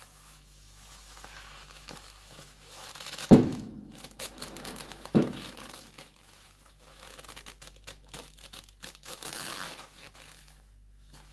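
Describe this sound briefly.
Black leather gloves creaking and rubbing as gloved hands flex and rub together.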